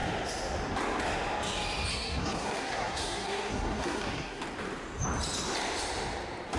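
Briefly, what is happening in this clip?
Squash rally: the ball is struck by rackets and thuds against the court walls in a run of sharp knocks, with short high squeaks scattered through it.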